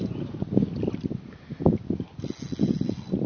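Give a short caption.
Wind buffeting the microphone over water lapping against shoreline rocks, with irregular small knocks and rustles throughout.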